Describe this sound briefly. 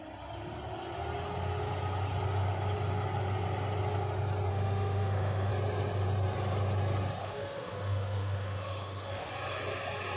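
Case sugarcane harvester and Mahindra Arjun tractor running together while the harvester cuts standing cane.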